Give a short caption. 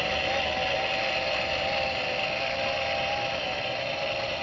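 A 12-volt electric motor overvolted to 32 volts spinning the fire-tornado rig, giving a steady whine, over the hiss of the whirling flame column.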